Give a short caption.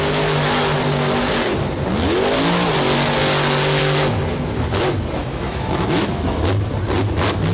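Monster truck's supercharged V8 engine revving hard, its pitch repeatedly climbing and dropping with bursts of throttle as the truck runs and jumps the dirt ramps.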